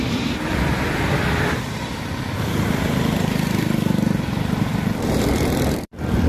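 Engine rumble and rushing wind noise from riding in traffic along a rain-wet road, with other motor vehicles passing close by. The sound drops out for a moment near the end.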